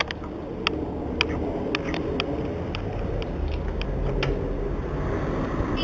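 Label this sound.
footsteps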